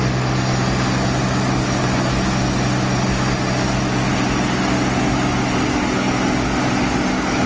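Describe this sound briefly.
Zmaj 162 tracked combine harvester running under load while harvesting: a steady, unchanging machine drone of engine and threshing works, with a strong low hum.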